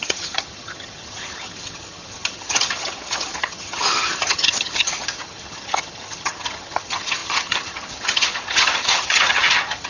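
Glossy paper and magazine cutouts rustling and crinkling as they are shuffled and handled, in irregular bursts, with two sharp snaps about four and a half seconds in.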